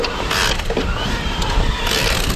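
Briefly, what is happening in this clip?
Electric mountain bike ridden over rough trail: a steady rumble of tyres and wind with many short rattles and knocks from the bike.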